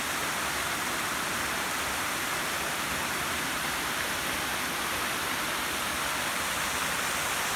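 Steady, loud rush of a waterfall pouring down rock ledges.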